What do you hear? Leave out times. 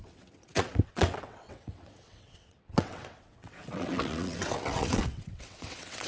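Utility knife hacking and sawing through a large cardboard box: rough scraping stretches of blade tearing corrugated cardboard, broken up by sharp clicks and knocks against the box.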